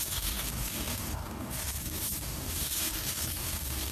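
Soft rustling of dry flour and a plastic glove as a gloved hand dredges chicken breast strips in a flour, starch and baking-powder coating and shakes off the excess, with a couple of light clicks.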